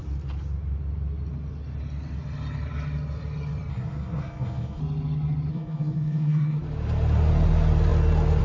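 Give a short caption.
Skid steer's diesel engine running with an even, pulsing rumble.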